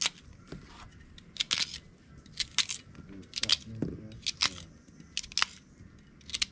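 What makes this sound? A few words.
knocks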